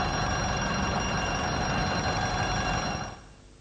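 Electric bell ringing continuously, then cutting off suddenly about three seconds in as the electricity fails.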